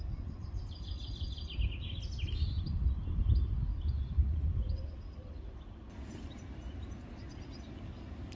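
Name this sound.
birds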